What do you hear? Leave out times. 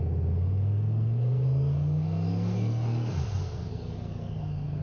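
A vehicle's engine heard from inside the cab, accelerating with its pitch climbing steadily.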